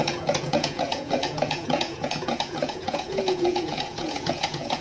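Wire whisk beating whipped dalgona coffee (instant coffee, sugar and hot water) by hand in a stainless steel bowl: a fast, even clicking and scraping of metal on metal, about five strokes a second.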